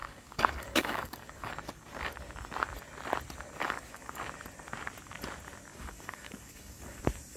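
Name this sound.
footsteps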